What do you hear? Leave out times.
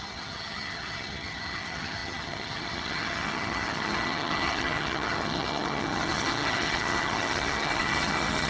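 Boeing 757-2K2 airliner's twin jet engines running as it rolls past along the runway: a steady rushing noise with a high fan whine.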